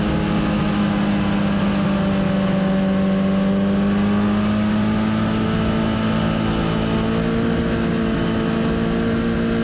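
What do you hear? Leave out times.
Sport motorcycle engine, heard from on the bike, running steadily at low revs at a slow pace, with wind rushing past.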